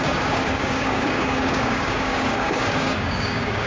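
Steady low machinery hum under a broad outdoor rush, with the hum shifting about three seconds in as a short high tone sounds.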